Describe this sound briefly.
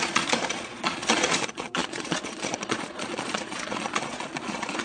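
Cassida C300 coin sorter running, its motor humming under a dense, continuous clatter of mixed coins being fed, counted and dropped into the sorting bins.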